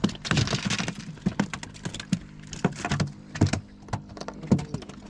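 A run of irregular knocks and clatters as a freshly caught speckled trout is brought into the boat and handled on the fiberglass deck, with a hand tally counter clicked near the end to log the fish.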